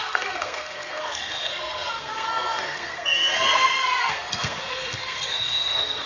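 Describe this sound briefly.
Volleyball play on a hardwood gym court: a volleyball being hit and bouncing on the floor, short high squeaks from athletic shoes, and voices of players and spectators throughout, in a large hall.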